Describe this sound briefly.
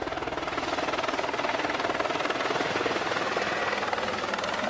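Light single-engine helicopter with a shrouded (fenestron) tail rotor flying in low and descending to land, a steady loud rotor chop and turbine noise throughout.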